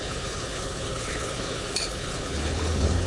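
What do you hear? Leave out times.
A spoon and fork clinking against a soup bowl now and then while eating noodle soup, over steady street background noise.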